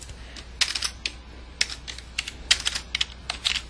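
Computer keyboard keystrokes: sharp key clicks in quick, irregular clusters as code is deleted and typed.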